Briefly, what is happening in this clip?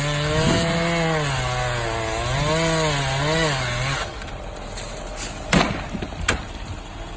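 Gas chainsaw running while cutting a tree trunk, its engine pitch dipping and recovering over and over as the chain bites into the wood.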